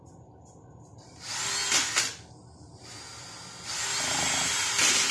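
Cordless DeWalt drill, fitted in place of a KitchenAid stand mixer's dead motor, spinning the mixer's whisk in a steel bowl. It runs in two bursts: a short one about a second in, then a longer one of about a second and a half near the end, each with a high motor whine.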